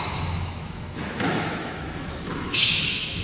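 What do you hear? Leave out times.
Squash rally.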